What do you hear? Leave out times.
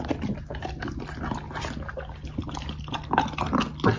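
English springer spaniel mother licking and chewing at a newborn puppy and its birth sac: a rapid run of wet smacking, lapping and chewing sounds.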